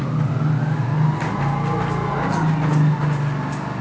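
A steady low motor drone, with a faint tone gliding up and down above it and a few light clicks.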